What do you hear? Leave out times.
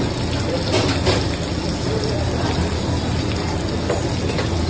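A metal utensil knocking and scraping against the served seafood dish a few times.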